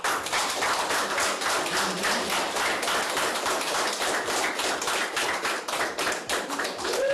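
Audience applauding steadily for several seconds, with one voice shouting a cheer near the end.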